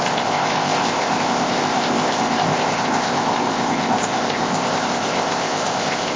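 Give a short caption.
Steady rain falling, an even patter with scattered faint drop ticks.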